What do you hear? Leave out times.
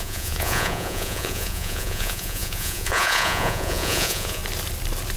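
Hands squeezing and scooping loose powdered gym chalk, giving soft crumbly rustles.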